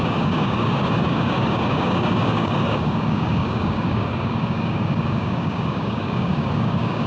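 Steady rush of ocean surf and wind on an outdoor microphone, with no calls; the hiss turns a little duller about three seconds in.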